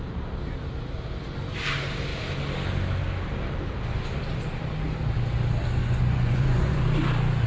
Minquan Market, Changhua City - Walking in the market
Walking in the market, Traffic sound, A variety of vendors
19 January, 09:10